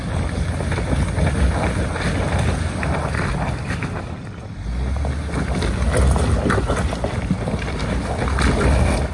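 2019 Ford Ranger 4x4 crawling up a loose-rock hill: tyres crunching and spinning on the stones with rocks clattering under them, over a heavy wind rumble on the microphone. The loudest crunches come about six and nine seconds in, and the sound cuts off suddenly near the end.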